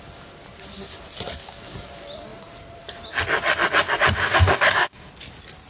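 Hand saw cutting through a wooden branch, with quick back-and-forth strokes about five a second that start about three seconds in and stop abruptly near the end.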